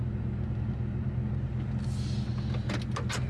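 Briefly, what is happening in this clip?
Inside a Chevrolet pickup's cab: loud, steady road and engine noise while driving on the highway.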